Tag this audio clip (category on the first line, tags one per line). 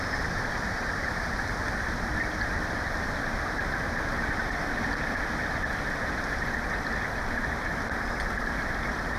Soundscapes > Nature
weather-data
modified-soundscape
soundscape
natural-soundscape
field-recording
nature
sound-installation
phenological-recording
raspberry-pi
alice-holt-forest
Dendrophone
artistic-intervention